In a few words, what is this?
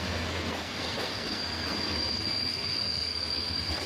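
passenger train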